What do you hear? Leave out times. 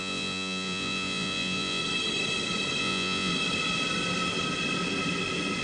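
ICE high-speed electric train pulling out along the platform, its carriages rolling past with a dense rumble and several steady high whining tones, some of them rising in pitch, getting slightly louder. A few sharp clacks come in the later part.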